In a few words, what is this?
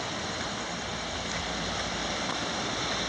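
surf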